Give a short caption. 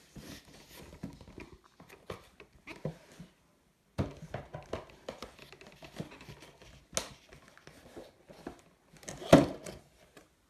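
Cardboard and plastic toy packaging being handled and opened by hand: irregular rustling and crinkling with scattered clicks and knocks as a plush toy is pulled out of its window box.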